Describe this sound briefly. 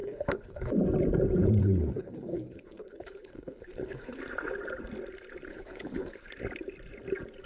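Sea water splashing and gurgling, with a few sharp knocks.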